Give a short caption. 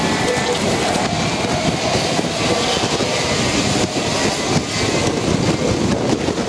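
Several racing kart engines running on a circuit.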